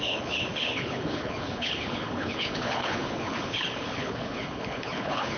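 Birds chirping outdoors: about seven short, scattered chirps, with a steady high hiss behind them that cuts off suddenly a little over four seconds in.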